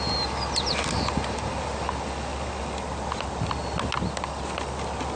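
Irregular sharp clacks of a passing Amtrak California bilevel passenger train's wheels running over rail joints and switches, in two loose clusters, over a low steady hum.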